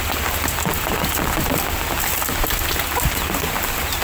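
Irregular patter of water drops and small splashes, many sharp ticks a second over a steady hiss.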